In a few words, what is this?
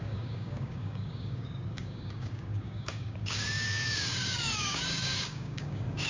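drill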